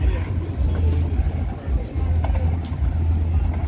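Wind buffeting the microphone in uneven low rumbling gusts, with faint voices of passers-by behind it.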